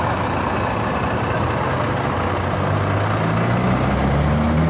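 Heavy truck engine running at a steady rumble, then revving from about three seconds in, its note rising slowly and getting louder.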